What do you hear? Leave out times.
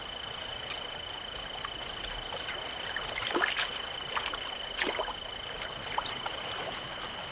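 Night-time pond ambience.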